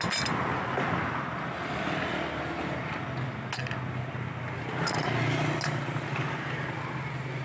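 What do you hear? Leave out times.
Metal parts of a scooter's CVT rear clutch being handled on a concrete floor: a few sharp metallic clinks as the clutch nut, shoe plate, spring and wrench are moved and set down.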